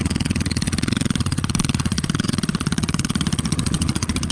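Motorcycle engine running steadily with an even, rapid throbbing as it climbs a steep, rough gravel track. The engine is pulling weakly; the rider complains the bike has hardly any pickup on this climb.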